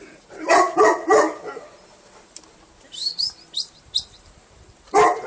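Small dog barking: three quick barks about half a second in and another near the end. Birds chirping in between.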